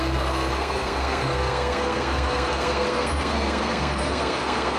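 Heavy truck engine running steadily with a low rumble and a few faint held whining tones above it.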